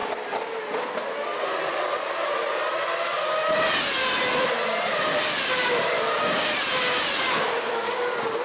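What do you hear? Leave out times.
Formula One cars racing past close to the trackside fence, their engine notes rising and falling in pitch through the gears.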